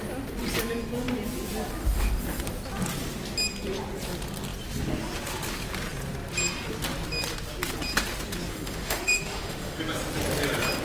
Ottignies-Louvain-la-Neuve, Belgique - In the supermarket
Shopping in the supermarket, on a quiet saturday afternoon.
Ottignies-Louvain-la-Neuve, Belgium